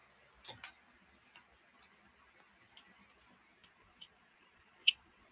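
Scattered light clicks and taps over a quiet background: a close pair just under half a second in, a few faint ones after, and the sharpest one about four and a half seconds in.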